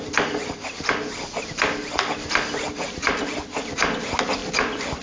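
Hand pump of a cooling-system pressure tester being worked, with sharp clicks at about three a second as it builds pressure in the car's cooling system for a leak test.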